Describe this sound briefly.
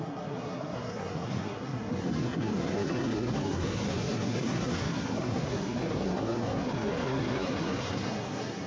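Large surf wave crashing on the shore.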